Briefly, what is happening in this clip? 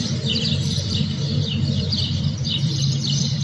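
Many small birds chirping rapidly and continuously.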